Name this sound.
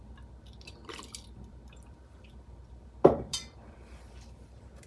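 spice grinder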